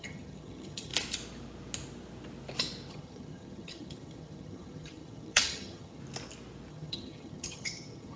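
Cooked crab leg shells cracking and snapping as they are broken and picked apart by hand. Scattered sharp cracks come one or a few at a time, the loudest about five and a half seconds in.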